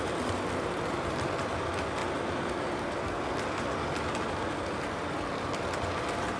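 O scale model train of tank cars rolling along three-rail track: a steady rumble of metal wheels on the rails, with faint scattered clicks.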